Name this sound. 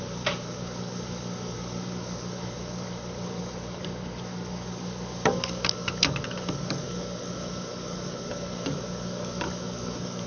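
machine hum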